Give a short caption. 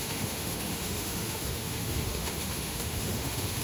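Thunderstorm: steady rain hissing down.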